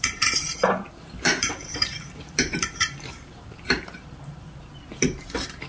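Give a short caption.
A person chewing gyro cheese fries, with a metal fork clicking and scraping on a plate.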